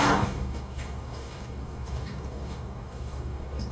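One loud, sudden clatter right at the start that dies away within about half a second, then a low steady hum of room tone with a few faint, scattered clicks.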